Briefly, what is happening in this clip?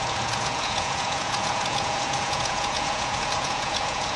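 HO scale model freight cars rolling along the track, with a steady whirring hum and frequent small, irregular clicks from the wheels on the rails.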